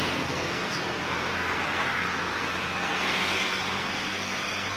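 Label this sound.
car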